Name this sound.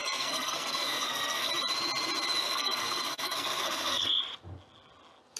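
cordless drill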